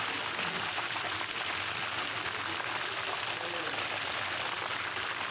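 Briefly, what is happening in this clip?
Battered chicken pieces deep-frying in hot oil: a steady, dense sizzle and crackle of bubbling oil.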